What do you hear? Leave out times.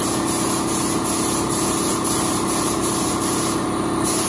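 Compressed-air paint spray gun hissing as it sprays paint, with a few short breaks where the trigger is let off, over a steady machine hum.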